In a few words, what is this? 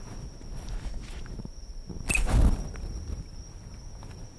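slingshot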